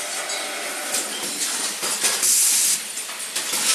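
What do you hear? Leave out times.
Automatic drilling and tapping machine running through its cycle.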